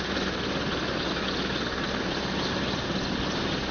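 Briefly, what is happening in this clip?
AgustaWestland AW101 Merlin helicopter running on the ground during start-up, its turboshaft engines and turning main rotor making a loud steady noise.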